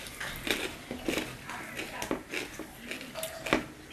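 Close-up mouth sounds of a person chewing a bite of raw white radish: irregular crisp crunches and wet clicks, with one sharper crunch a little before the end.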